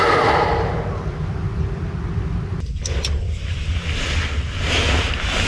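A heavy sigh breathed out through a half-face respirator, fading over about a second. Then a couple of sharp clicks and the rustle of a disposable coverall as the wearer moves over the crawlspace floor, over a steady low rumble.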